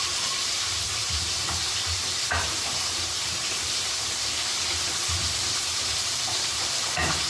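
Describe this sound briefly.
Food frying in hot oil in a pan, a steady sizzle, with occasional knocks of a utensil against the pan.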